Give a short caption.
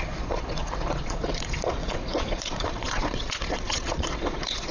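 Close-miked mouth sounds of a person eating a rice meal by hand: chewing and crunching of fried food, with many irregular wet clicks and smacks.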